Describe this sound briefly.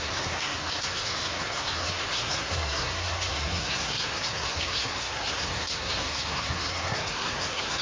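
Steady rush of water with a dense patter of small drops and splashes over a low rumble.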